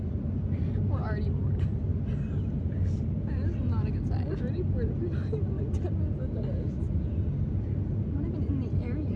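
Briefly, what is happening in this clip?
Steady, loud low rumble of jet engines and rushing air, heard inside an airliner cabin.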